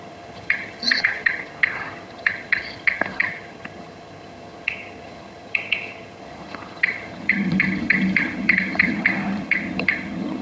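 Typing on a smartphone's on-screen keyboard: short sharp taps in quick irregular runs, with brief pauses between words. A low steady hum comes in about seven seconds in.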